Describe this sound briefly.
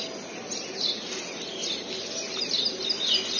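Small birds chirping and twittering continually, with rapid trills of repeated notes and short falling calls, over a faint steady outdoor hum and a thin steady high tone.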